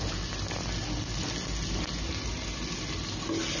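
Sliced onions and tomatoes sizzling as they sauté in a stainless steel pot. Near the end a metal spoon stirs and scrapes the pot, and the sound gets a little louder.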